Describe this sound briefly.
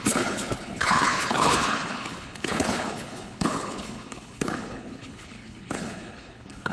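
Pickleball rallies.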